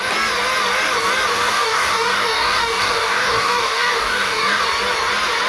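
Battery-powered toy bulldozer's electric motor and gearbox running steadily, a whine that wavers slightly in pitch, under the load of pushing a box holding a 35-lb toddler. It starts just after a brief gap near the beginning.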